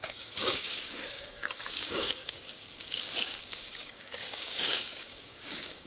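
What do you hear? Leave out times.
Hands working inside the opened body cavity of a black bear during field dressing.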